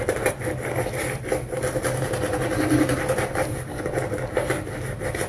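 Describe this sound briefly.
Boar-bristle shaving brush worked over a lathered face: a faint, continuous scratchy swishing of bristles through the lather.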